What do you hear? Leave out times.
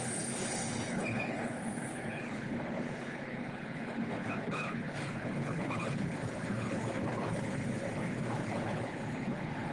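103 series electric train heard from inside a motor car while running: steady rolling and motor noise with scattered rail-joint clicks.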